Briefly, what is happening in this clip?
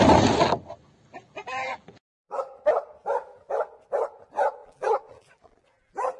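Chickens clucking in quick runs of short calls.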